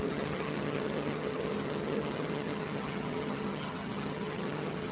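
A steady hum over an even hiss, unchanging throughout.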